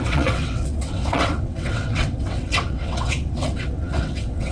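Hands kneading raw ground-beef meatloaf mixture in a bowl: faint, irregular squishing and small clicks.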